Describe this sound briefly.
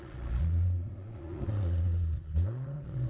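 BMW 330Ci E46's 3.0-litre straight-six, fitted with Schmiedmann headers and cats, straight pipes and a Bastuck exhaust, being revved in neutral: quick blips again and again, each rising and falling in pitch.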